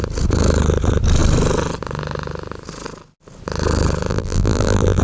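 A domestic cat purring close up, a low, finely pulsing purr that swells and fades with each breath. It breaks off briefly about three and a half seconds in and starts again.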